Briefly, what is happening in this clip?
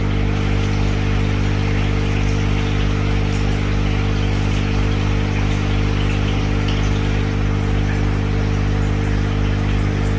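A steady low electrical hum made of several even tones, with a fine fizzing hiss over it, unchanging throughout.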